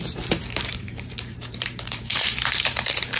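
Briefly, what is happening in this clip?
Foil wrapper of a Pokémon Sword and Shield booster pack being torn open and crinkled.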